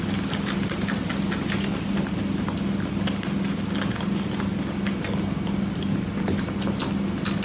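Young goat suckling from a plastic feeding bottle's rubber teat: a faint, irregular stream of small sucking and smacking clicks, over a steady low hum.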